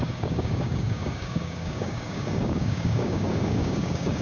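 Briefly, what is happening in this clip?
A John Deere tractor's diesel engine runs under load as it pulls a Horsch Terrano 4 MT cultivator. Over it comes the steady clatter and rattle of the cultivator's tines and packer roller working through stubble and soil.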